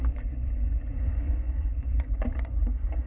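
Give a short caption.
Steady low rumble of a mountain bike rolling fast over a gravel road, heard through a handlebar-mounted action camera with wind on its microphone.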